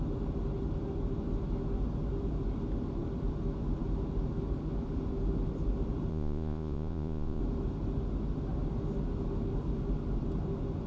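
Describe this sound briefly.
Boeing 737-500's CFM56-3 turbofan engines running steadily at taxi power, heard from inside the cabin: a constant low rumble with a steady hum over it.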